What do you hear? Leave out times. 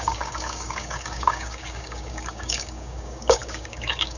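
Water poured from a bottle into a plastic measuring jug.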